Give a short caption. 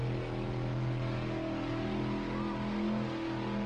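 Off-road vehicle's engine held at high revs under full throttle, a loud steady drone with small shifts in pitch, as it climbs a steep dirt hill with its wheels spinning and throwing dirt.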